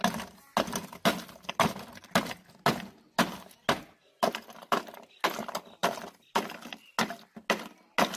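Block ice being pounded and broken up with the end of a wooden pole inside a metal ghee tin: a steady run of knocks and crunches, about two strikes a second.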